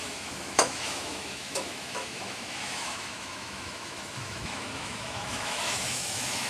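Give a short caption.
Whole chicken frying in mustard oil in a metal pan, a steady sizzle.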